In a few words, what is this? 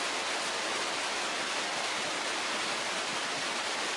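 rain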